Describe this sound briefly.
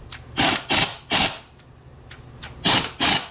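Hand ratchet clicking in short runs of two or three quick strokes with brief pauses, as the engine mount bolts are run down.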